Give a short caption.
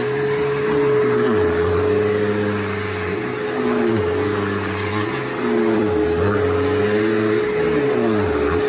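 Bissell PowerForce bagged upright vacuum cleaner (model 3522-1) running on a rug, its motor giving a steady whine.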